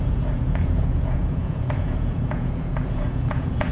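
Chalk writing on a blackboard: faint scratching with a few light, sharp taps as the letters are formed.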